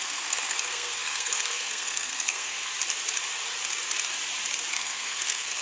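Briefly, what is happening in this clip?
E351 series model train running on a plastic viaduct track: a steady, dense rattle and clicking of the wheels on the rails.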